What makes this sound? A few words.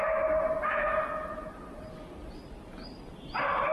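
dog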